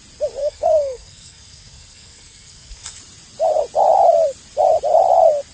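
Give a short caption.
Male spotted dove cooing.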